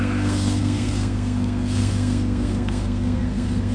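Steady low mechanical hum under a hiss, with a few soft rustles.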